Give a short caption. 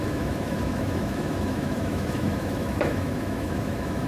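Chicken, potatoes and carrots sizzling in sauce in a frying pan, with a dozen or so sharp clicks of a spatula against the pan as it is stirred, over a steady hum.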